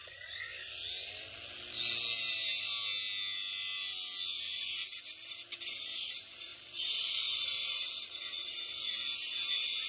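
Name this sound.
angle grinder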